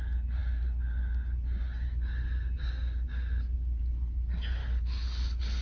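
A person breathing in quick, repeated gasps, about two a second, close to the microphone, over a steady low rumble of wind on the microphone. A burst of hiss comes in near the end.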